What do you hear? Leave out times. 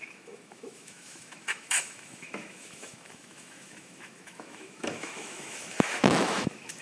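Lamb sucking milk from a feeding bottle's teat: soft, irregular sucking and smacking clicks.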